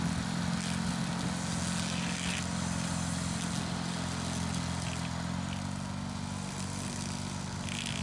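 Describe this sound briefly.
John Deere 440 crawler dozer's engine running steadily as the machine works a pile of dirt, its pitch shifting a few times.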